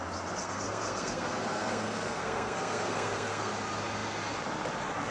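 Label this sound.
vehicle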